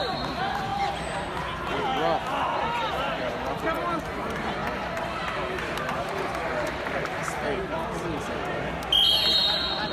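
Many voices shouting and calling out in a large, echoing gym during a wrestling match, with a loud, shrill whistle sounding about a second before the end.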